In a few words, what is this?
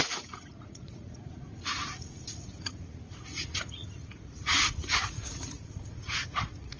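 airgun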